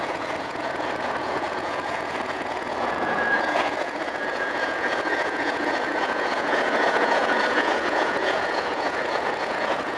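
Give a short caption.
Northern Ireland Railways CAF C3000 diesel multiple unit running past close by along a curved platform, with steady engine and wheel noise and a thin wheel squeal.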